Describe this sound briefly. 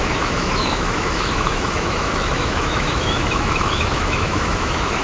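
Outdoor nature ambience.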